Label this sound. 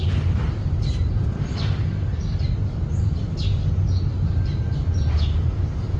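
cat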